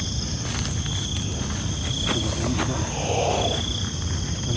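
Insects chirping: a short buzzy chirp repeating about once a second over a steady high-pitched insect drone. A brief rustle about three seconds in, with a few faint clicks.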